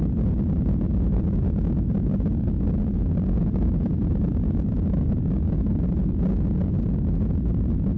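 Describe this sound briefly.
Steady, loud low rumble of a Boeing 737's engines and airframe, heard from inside the passenger cabin during the takeoff run.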